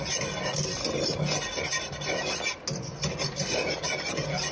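Wire whisk scraping and rattling against a stainless steel pan in quick, continuous strokes while it whisks a cornstarch-thickened lemon sauce. The strokes pause briefly about two and a half seconds in.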